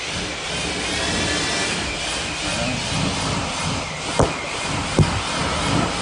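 A steady mechanical whirring, like a motor or blower running, with two sharp knocks close together past the middle.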